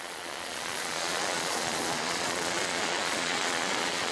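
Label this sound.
ocean waves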